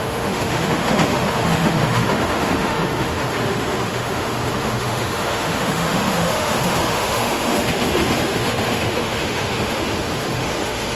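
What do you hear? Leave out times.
Tinplate electric toy trains running on metal track: a steady whirring rattle of the motors and wheels that swells and fades a little as the trains pass.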